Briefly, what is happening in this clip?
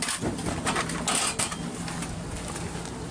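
Coins clicking into a drink vending machine's coin slot.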